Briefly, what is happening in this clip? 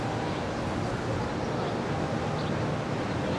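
Steady outdoor rushing noise of wind and moving water, with a faint low hum underneath.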